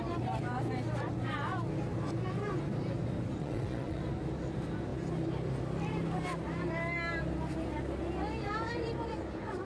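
People's voices talking in the background over a steady low hum.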